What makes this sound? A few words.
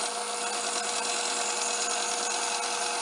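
belt sander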